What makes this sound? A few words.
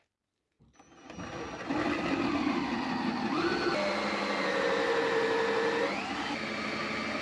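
power tool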